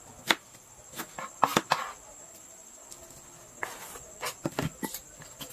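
Scattered sharp knocks and clicks of kitchen work during food preparation, coming singly or in quick pairs with a quieter stretch around the middle, over a faint steady high-pitched tone.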